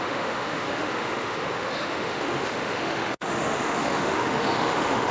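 Outdoor street ambience: a steady wash of noise with faint traffic. It breaks off for an instant about halfway through, then carries on slightly louder with a faint high whine.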